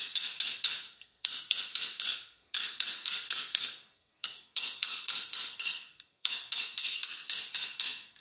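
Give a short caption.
Rapid light hammer taps on a steel ball bearing seated in the mouth of annealed .50 BMG cartridge brass, swaging a small ridge out of the brass.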